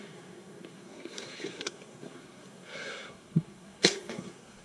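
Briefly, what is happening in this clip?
Irregular light clicks and knocks, with a few short rushes of noise.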